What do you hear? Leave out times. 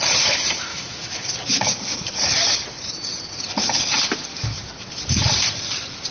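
Gloved hands handling and routing an electrical wiring harness: scattered rustling, scraping and light clicks of wire and plastic.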